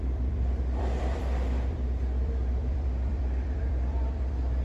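Steady low hum of running machinery, with a brief rush of noise about a second in.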